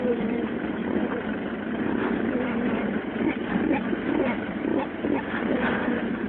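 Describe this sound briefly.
Pigs in a group, sows and piglets, making short grunts and squeals scattered throughout.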